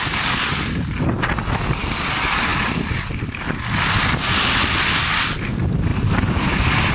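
Wind rushing over the microphone of a camera carried by a moving skier, with the hiss of skis scraping over groomed piste snow; the hiss eases briefly about every two seconds as the skier links turns.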